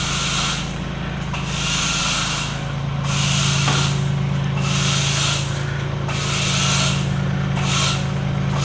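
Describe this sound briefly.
Push broom sweeping a concrete workshop floor: repeated short, scratchy brush strokes, in clusters with pauses between. A steady low hum runs under the sweeping.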